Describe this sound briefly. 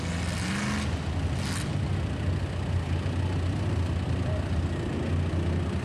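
Pickup truck's engine held at high, steady revs as it plows through a mud pit.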